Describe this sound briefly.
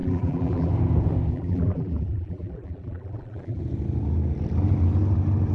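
Racing jet boat engines running hard at high revs.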